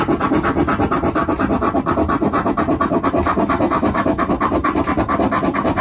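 A scratch-off lottery ticket's coating being rubbed off with a round coin-like disc, in rapid, even back-and-forth strokes.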